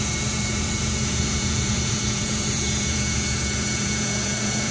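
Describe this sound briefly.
Slot car tire truer's electric motor spinning the front wheels, a steady whine with the rubber tires sanding against abrasive paper.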